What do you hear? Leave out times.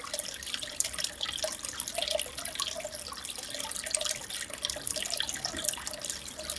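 Aquarium water running and bubbling steadily, with a dense patter of small drips and splashes.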